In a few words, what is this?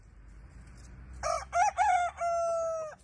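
rooster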